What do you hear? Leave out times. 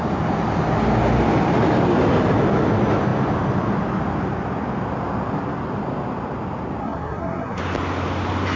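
Highway traffic passing close by.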